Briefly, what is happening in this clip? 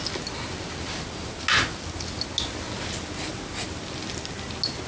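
Pastry brush dabbing lemon syrup onto a baked semolina cake, nearly silent, with four short clicks and taps from the brush and bowl.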